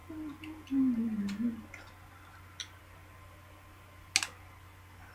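A few sharp plastic clicks as a plastic pry tool works along the seam of an HTC Raider smartphone's housing against its snap clips; the loudest click comes about four seconds in.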